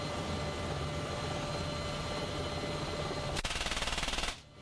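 NH90 helicopter's steady turbine whine and rotor noise, heard from inside the cabin at the open door. About three and a half seconds in, a door-mounted M3M 12.7 mm (.50 calibre) heavy machine gun fires one rapid burst lasting about a second, then stops abruptly.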